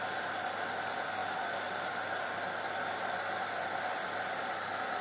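Chicken adobo simmering in a wok of sauce on a gas stove: a steady sizzle and bubbling over a constant low hum.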